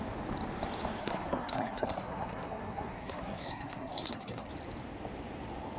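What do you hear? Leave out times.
Insect chorus.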